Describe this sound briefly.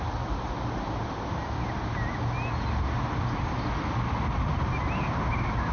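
A steady low outdoor rumble, with short high bird chirps scattered through it.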